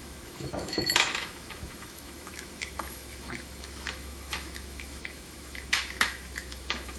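Cat chewing dry kibble: faint, irregular crunches, with a brief cluster of louder noises about half a second in.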